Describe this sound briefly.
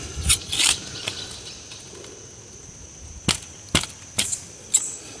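Machete (terçado) cutting the thin binding wires on a coil of smooth galvanized fence wire: a string of about twenty sharp, irregular clicks and snaps, some in quick clusters.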